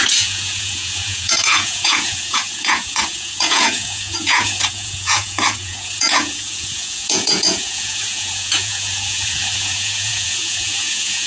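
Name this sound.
boiling water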